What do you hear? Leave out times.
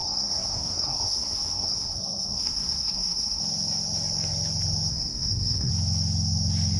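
Insects droning steadily at a high, even pitch.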